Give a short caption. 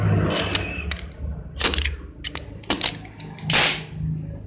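A cardboard set-top-box carton being handled and opened, its seal broken: a series of sharp clicks and snaps.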